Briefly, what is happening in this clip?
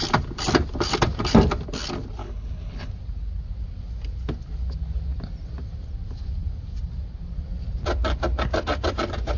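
Hand sanding and scraping of a corroded ground-cable connection, cleaning a bad ground. It comes in runs of quick back-and-forth strokes.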